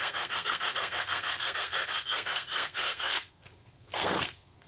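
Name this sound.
sandpaper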